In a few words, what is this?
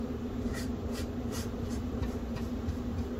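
paintbrush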